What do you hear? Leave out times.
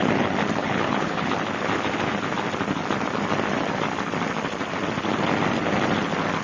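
Ultrasonic cleaner running with a detergent solution for aluminium.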